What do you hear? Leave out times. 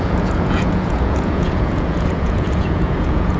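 Steady low rumble, with a few faint ticks over it.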